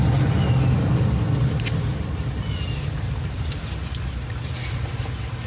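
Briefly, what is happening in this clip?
Low steady rumble, like a distant engine, slowly fading, with a few faint light ticks as a small plastic tire-pressure sensor is turned over in the fingers.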